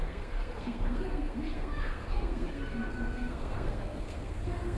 Zhongxiao E. Rd., Taipei City - Blue Line (Taipei Metro)
from Zhongxiao Xinsheng station to Zhongxiao Fuxing station, Arrive at the station and then out of the station, Binaural recordings, Sony PCM D50 + Soundman OKM II